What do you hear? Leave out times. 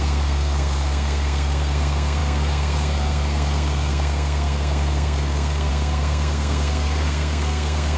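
Large vertical band sawmill running steadily while sawing a trembesi (rain tree) slab, a loud continuous machine hum with a strong low drone.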